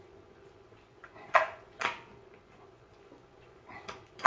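Socket and breaker bar clinking on a car wheel's lug nuts as they are fitted and tightened: three sharp metal clicks, about one and a half seconds in, about two seconds in and near the end, over a faint steady hum.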